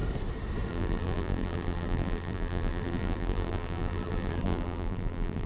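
Honda CRF250L Rally's single-cylinder engine running steadily at low road speed, mixed with wind rumble on the microphone. A faint high whine fades out about four and a half seconds in.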